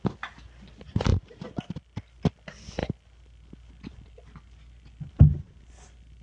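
A quick run of towel slaps and knocks against a wall and body during roughhousing, then one heavy thud about five seconds in as a boy drops onto a towel on the carpeted floor.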